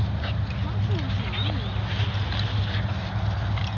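Dogs playing on grass, with soft scattered clicks and a brief wavering vocal sound about a second in, over a steady low rumble.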